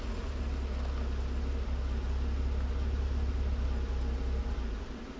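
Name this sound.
low rumble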